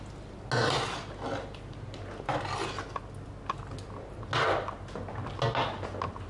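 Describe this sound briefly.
A cooking utensil knocking and scraping against a pan of curry in a string of separate clatters.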